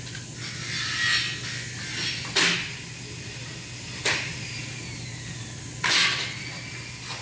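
Three sharp knocks of aluminium window profiles being handled, ringing briefly, over a steady low hum of workshop machinery.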